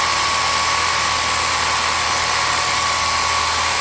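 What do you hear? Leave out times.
Home-movie film projector running: a steady motor whir with a constant high tone and low hum.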